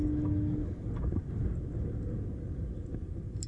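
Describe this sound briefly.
Wind buffeting the microphone as a steady low rumble.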